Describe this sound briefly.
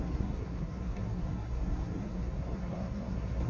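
Semi truck (2015 Kenworth T680) cruising at highway speed: a steady low engine drone and road noise heard inside the cab. Faint, indistinct voice-like sounds come and go over it.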